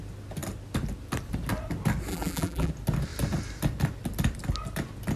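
A cat mouthing a small fitting on a wall, its tongue and teeth making a quiet, irregular run of small clicks, several a second.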